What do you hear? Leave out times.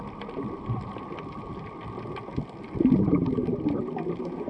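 Muffled water sloshing and gurgling around a snorkeler's camera held in the water.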